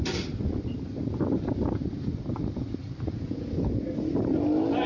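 City street traffic: a car driving past close by, with wind rumbling on the microphone. There is a short sharp knock just after the start.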